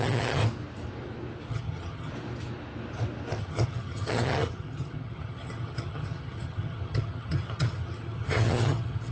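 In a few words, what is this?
pencil scratching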